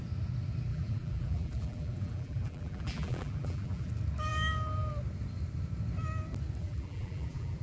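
Calico cat meowing twice: a longer, even meow about four and a half seconds in and a short one about two seconds later, over a steady low rumble.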